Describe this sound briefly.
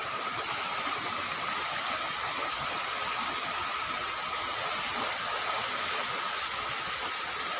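Heavy rain pouring steadily, a dense even hiss that holds without a break.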